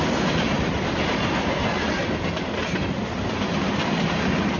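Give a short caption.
Air horn of a Union Pacific freight led by an EMD GP40-2 locomotive: a short blast.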